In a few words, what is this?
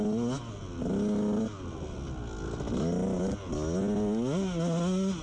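motorcycle engine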